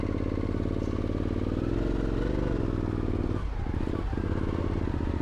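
Suzuki V-Strom motorcycle engine running as the bike rides off at low speed through town. Its note rises and falls a little in the middle, with two short drops in engine sound shortly after.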